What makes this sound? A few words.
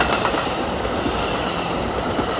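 passenger train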